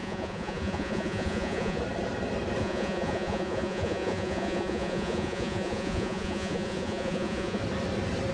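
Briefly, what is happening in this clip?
Freight train of covered hopper cars rolling steadily past at close range: a continuous rumble of steel wheels on rail with rapid, even clicking over the track.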